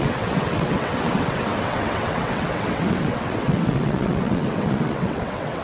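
Ocean surf breaking on a sandy beach, a steady rushing noise, with wind gusting on the microphone.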